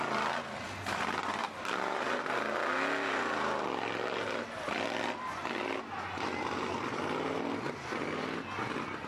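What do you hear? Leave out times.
Mud bog truck's engine running hard at high revs as the truck churns through a flooded mud pit on tractor tires, the revs rising and falling again and again with short dips.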